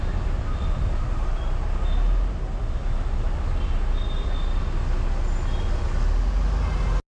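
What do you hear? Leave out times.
City street traffic heard from inside a moving car: a steady low rumble of road and engine noise, with short car-horn toots here and there.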